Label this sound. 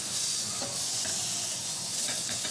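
frying meat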